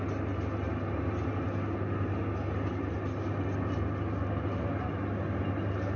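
Steady din of a busy street: indistinct crowd chatter over a constant traffic hum.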